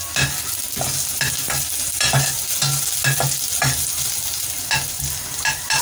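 Garlic, ginger and onion sizzling in oil in a stainless steel pot while a metal spoon stirs them, clicking and scraping against the pot at irregular moments over a steady hiss.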